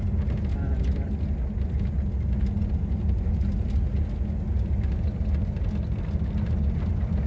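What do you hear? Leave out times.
Steady low rumble of a moving vehicle, with wind buffeting the microphone.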